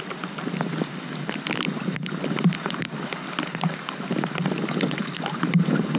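Shallow floodwater splashing and sloshing as a hand works in it at a curb drain, with many small scattered drips and splashes. The sloshing grows a little louder near the end.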